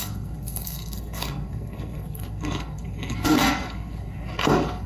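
A person biting and chewing crunchy food close to the microphone, with soft chewing sounds and two sharp, loud crunches about a second apart in the second half.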